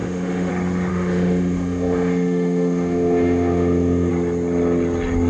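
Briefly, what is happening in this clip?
Biplane's propeller engine droning overhead, its pitch shifting up and down several times and its loudness swelling and fading as it manoeuvres.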